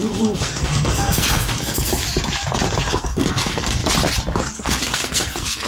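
Toy poodle puppies at play: claws clicking and scrabbling on a wooden floor and blankets as they tussle, with a brief puppy vocal sound right at the start.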